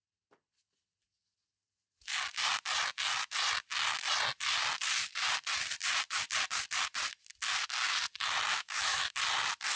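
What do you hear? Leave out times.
Velcro hook roll rubbed back and forth against Velcro loop rolls close to the microphone.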